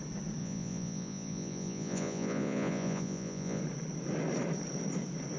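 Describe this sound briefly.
Insects trilling, a steady high-pitched tone.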